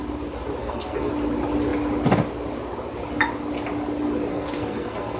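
A single sharp metallic clink about two and a half seconds in, from chrome dumbbells handled and set down on a patio table, with a smaller tap a second later over a faint steady hum.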